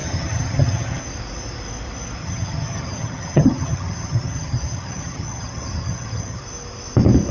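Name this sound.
fireworks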